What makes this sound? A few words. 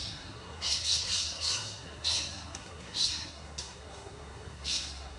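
bird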